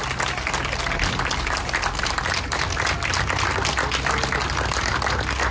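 Audience applauding: many hands clapping irregularly and steadily.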